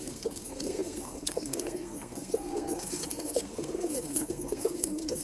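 Domestic pigeons cooing continuously, several calls overlapping, with a few short clicks.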